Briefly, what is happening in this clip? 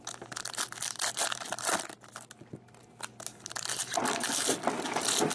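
Foil wrappers of Prizm Soccer trading-card packs being torn open and crumpled by hand, in irregular crinkly bursts with short pauses between packs.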